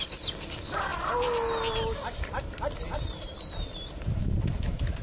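A rooster crows once, a held call lasting about a second, starting a little over half a second in, among a few high bird chirps. There is low rumbling thumping near the end.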